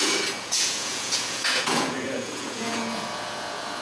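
A few sharp knocks and clatters as an FRC competition robot's deployment mechanism releases its minibot onto the scoring pole for it to climb, followed by a faint steady whine.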